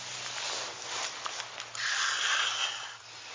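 Handling noise as a hooked trout is brought up to an ice-fishing hole: rustling and scraping, with a louder hissing rush in the second half.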